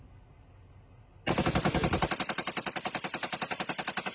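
Belt-fed machine gun firing one long burst of about three seconds, starting about one and a half seconds in and stopping abruptly, the shots coming in a rapid even rattle.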